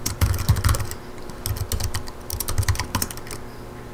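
Typing on a computer keyboard: a quick run of keystrokes that thins out into a few separate taps, ending with the Enter key that runs the command.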